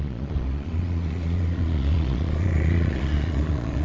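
A motor vehicle's engine running in the background, a low rumble that grows slowly louder.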